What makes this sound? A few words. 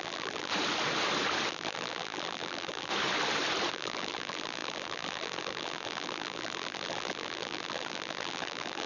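stream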